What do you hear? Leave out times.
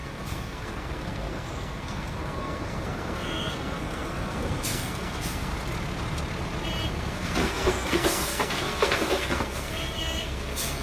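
Wirtgen W200i milling machine and a dump truck running steadily while milled asphalt pours off the conveyor into the truck bed.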